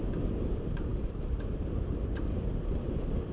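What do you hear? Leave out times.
Steady, loud wind rumble buffeting the microphone of a camera on a road bike descending at speed.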